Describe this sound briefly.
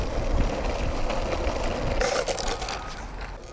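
Longboard wheels rolling fast on asphalt with a steady rumble.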